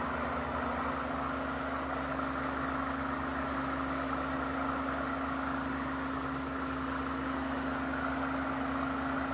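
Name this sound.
tractor engine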